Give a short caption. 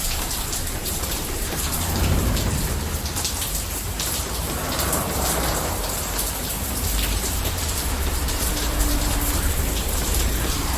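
Steady rain from a thunderstorm recording.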